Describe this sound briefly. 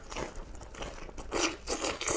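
Close-miked eating of soy-marinated whole prawns: shells cracking and peeling under gloved fingers, with wet biting and chewing of the meat, in a quick, irregular run of clicks and crunches.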